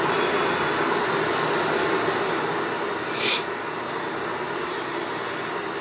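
Steady rushing noise of an ocean-waves sound machine, with one short, sharp hiss a little past the middle.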